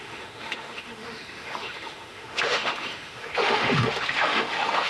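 Hippos moving in a pool, water splashing and sloshing: a short splash about two and a half seconds in, then a longer spell of splashing from about three and a half seconds.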